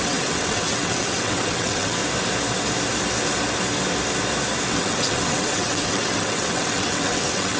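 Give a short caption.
Shower running: a steady, even hiss of falling water spray, with a faint steady hum beneath it.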